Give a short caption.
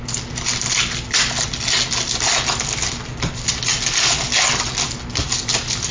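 Foil wrappers of Panini Prizm basketball card packs crinkling and tearing as packs are ripped open one after another.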